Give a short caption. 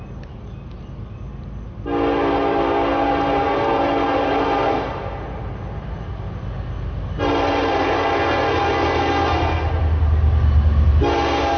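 Norfolk Southern diesel freight locomotive's air horn sounding four blasts for a grade crossing, over the faint steady ringing of the crossing bell.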